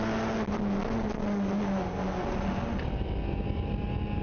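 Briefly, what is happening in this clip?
Citroën C2 R2 rally car engine, heard from inside the cabin, accelerating hard through the gears: its pitch climbs and drops back at each of about five upshifts.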